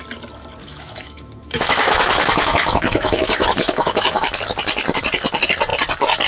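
Ice rattling hard inside a stainless steel tin-on-tin cocktail shaker, a fast, dense clatter. It starts about one and a half seconds in and stops abruptly near the end.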